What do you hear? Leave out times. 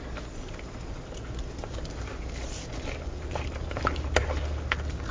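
Wire whisk stirring a thick cake batter in a glass bowl: faint, irregular light taps and wet stirring sounds.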